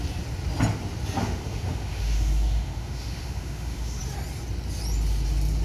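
Diesel engine of a CAT 320D long-reach excavator running steadily, rising twice in low rumbling swells as the long arm lowers the bucket. A sharp knock about half a second in, followed by a weaker one.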